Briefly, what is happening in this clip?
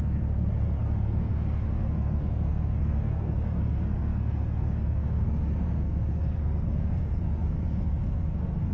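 Semi truck's diesel engine and road noise heard from inside the cab while cruising on the highway: a steady, loud, low drone.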